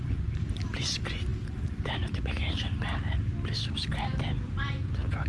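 Crunching and chewing a crisp cracker close to the microphone, in irregular short bursts, over a steady low rumble.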